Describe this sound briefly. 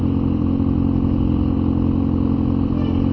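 Motorcycle engine idling steadily amid close street traffic.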